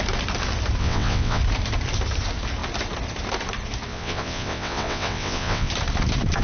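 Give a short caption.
Thunder.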